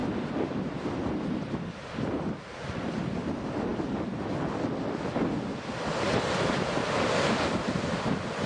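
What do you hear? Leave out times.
Surf breaking on a rocky shore, with wind buffeting the microphone; the wash swells and eases in long surges.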